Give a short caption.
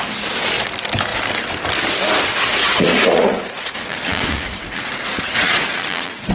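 Unpacking noise: plastic wrapping crinkling and rustling while cardboard and styrofoam packing blocks are pulled out and handled.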